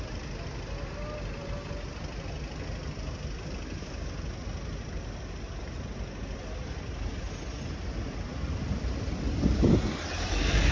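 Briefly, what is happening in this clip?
City street traffic.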